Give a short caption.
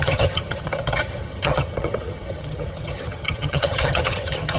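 Computer keyboard typing: quick runs of keystrokes with short pauses between them as router configuration commands are entered.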